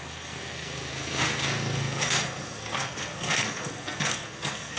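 Sumitomo hydraulic excavator's diesel engine running, its note rising under load about two seconds in as the bucket digs soil. Several short sharp knocks and scrapes sound over it.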